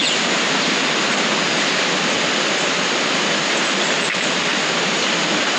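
Steady, even rushing outdoor ambience with no single clear source, broken by a couple of brief high chirps about four seconds in.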